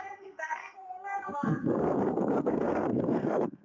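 A high voice singing or calling in short pitched phrases. It is cut off about one and a half seconds in by about two seconds of loud, rough noise, the loudest part, which stops shortly before the end.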